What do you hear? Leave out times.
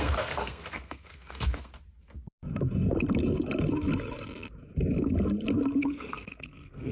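Plastic toothpaste tubes crushed underfoot by a sneaker, in three long noisy bursts of crackling and squelching.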